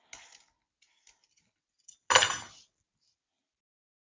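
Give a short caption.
Cucumber being peeled by hand over a wooden chopping board.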